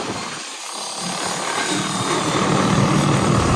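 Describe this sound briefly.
Steam shovel working: a steady hiss of steam over a rumble that comes and goes.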